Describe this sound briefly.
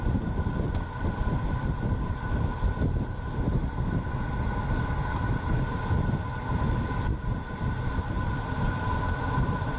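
Wind buffeting the microphone of a camera on a road bike moving at racing speed, with a steady high two-note whine running throughout.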